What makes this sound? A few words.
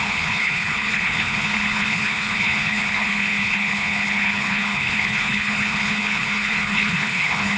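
wind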